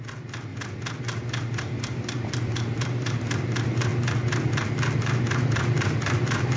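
Fast, even ticking, about five clicks a second, over a steady low hum, fading in and growing steadily louder.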